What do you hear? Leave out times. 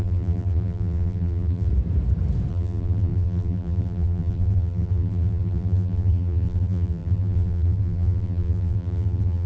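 Boeing 777's twin turbofan engines heard from inside the cabin during takeoff.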